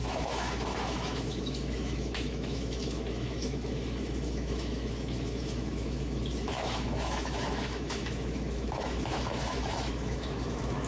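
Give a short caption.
Fish frying in hot oil: a steady sizzle with scattered crackles and a few short clicks.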